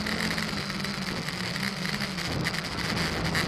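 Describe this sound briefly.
SK450KK2 quadcopter's electric motors and propellers running in flight, a steady hum that wavers up and down in pitch as the throttle changes, over a continuous rushing noise.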